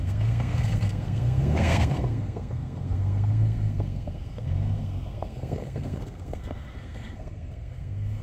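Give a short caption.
A 4x4 truck driving over a rough off-road trail: the engine and drivetrain run low and uneven, swelling and easing off, with a few sharp knocks from the bumps.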